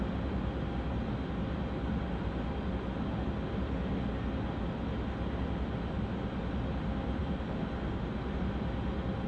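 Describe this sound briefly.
Fire engine's diesel engine running steadily, a loud constant low rumble with a steady hum over it.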